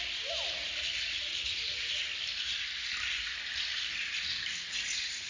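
Rattles of Aztec dancers shaking continuously, a dense steady hiss of fine clicks.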